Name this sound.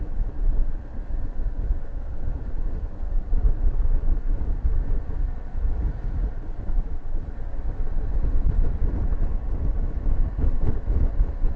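scooter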